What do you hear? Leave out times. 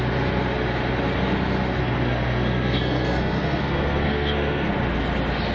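Inside a Volvo B10BLE single-deck bus on the move: its rear-mounted horizontal six-cylinder diesel running under way, with road noise and light interior rattles. The engine note shifts a few times as the bus changes speed.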